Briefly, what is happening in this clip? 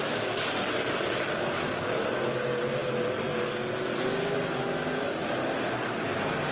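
Engines of stock cars racing around a dirt oval track, a steady drone. Several times the note swells and fades as cars pass by.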